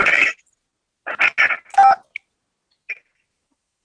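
Choppy, clipped fragments of a voice coming through a video call, a few short bursts with dead silence between them where the call's audio drops out, fading away by about two seconds in.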